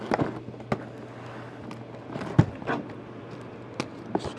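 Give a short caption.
A shrink-wrapped Topps Allen & Ginter cardboard hobby box being pulled from a stack of boxes and turned over: scattered light knocks and scrapes.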